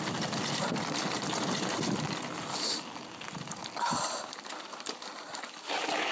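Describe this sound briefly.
Bicycle rolling fast down a loose gravel dirt road: tyres crunching over stones and the bike rattling, with a few sharp knocks from bumps.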